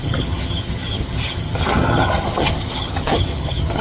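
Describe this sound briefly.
Crickets chirping in a steady, pulsing chorus over a low hum, with a few sharp clicks.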